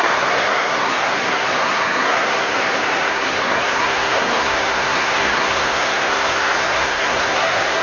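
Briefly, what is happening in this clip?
O scale model freight train running on metal track: a steady rushing rattle of wheels on the rails, with a faint steady motor whine.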